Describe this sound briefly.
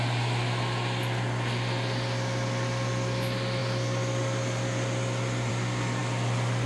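Hollymatic 4000 mixer grinder running empty on test, its motors humming steadily while the mixing paddles turn in the stainless hopper.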